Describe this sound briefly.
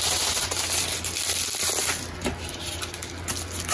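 Padded kraft mailer crinkling as it is handled.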